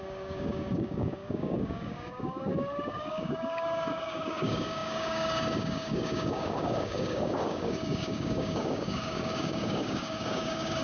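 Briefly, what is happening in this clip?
John Deere 8600i self-propelled forage harvester chopping maize.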